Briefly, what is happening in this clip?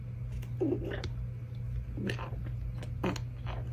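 Golden retriever puppy with megaesophagus regurgitating.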